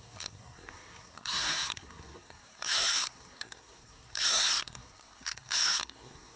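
Fly fishing line being retrieved: four short rasping bursts of about half a second each, spaced about a second and a half apart.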